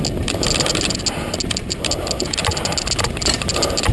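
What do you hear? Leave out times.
Mountain bike riding over a bumpy dirt trail, heard from a camera carried on the bike or rider: a steady rumble of tyres and wind with rattling and clicks from the bike.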